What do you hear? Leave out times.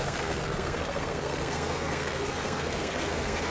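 Light two-bladed helicopter lifting off and climbing away, its rotor beating and engine running steadily and loud throughout.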